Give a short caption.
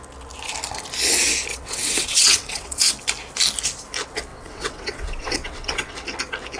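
Close-miked chewing and mouth sounds of a person eating a mouthful of rice with kimchi stew.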